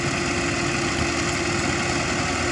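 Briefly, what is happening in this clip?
Diesel engines of two Ford tractors (a 3610 and a 4610) running steadily under load, hitched in tandem to drag a heavily loaded sugarcane trolley out of mud.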